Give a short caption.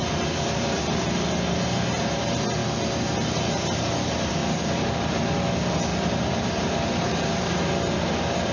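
Oxy-fuel brazing torch flame hissing steadily as it heats a copper refrigeration line, over the steady hum of running refrigeration compressors.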